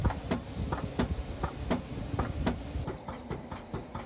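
A machine running with a low rumble and sharp knocks about every half second to a second, changing to a lighter, quicker ticking about three seconds in.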